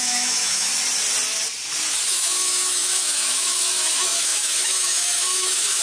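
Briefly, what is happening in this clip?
Angle grinders cutting through a steel bar with abrasive cut-off discs, a steady high-pitched grinding whine.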